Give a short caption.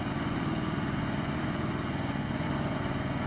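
Single-cylinder diesel engine of a two-wheel walking tractor running steadily at an even speed while the tractor drives a loaded trailer through deep, sticky paddy mud.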